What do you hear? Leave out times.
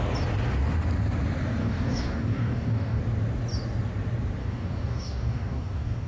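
Outdoor ambience.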